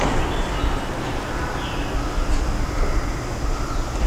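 A sharp click at the very start, then a steady low rumble of room noise.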